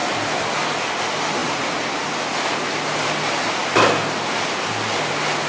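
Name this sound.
room noise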